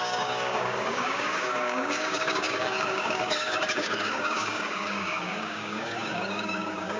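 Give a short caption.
Two cars spinning, their engines revving up and down at high revs while the tyres screech against the tarmac.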